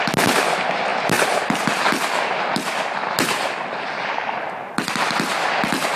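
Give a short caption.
Rifle fire from a line of prone shooters.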